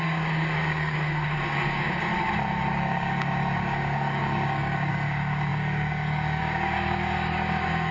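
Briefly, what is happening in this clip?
Legends race car's motorcycle-derived engine running hard, heard from inside the cockpit with wind and road noise. Its pitch sags and climbs back a few times as the throttle is lifted and reapplied through the turns.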